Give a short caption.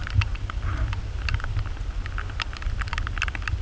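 Wind rumbling on the microphone, with scattered sharp ticks and taps coming at irregular intervals.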